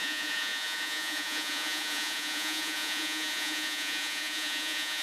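CNC router spindle cutting lettering into the rim of a turned wooden bowl, a steady high-pitched whine over a hiss, with the dust extraction running.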